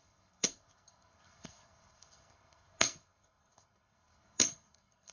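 Klax Lumberjack multi-tool axe head chopping. Three sharp strikes, with a fainter knock between the first two.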